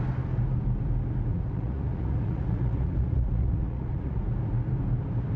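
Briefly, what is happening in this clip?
A car's engine and tyre noise heard from inside the cabin through a dashcam microphone: a steady low hum while driving.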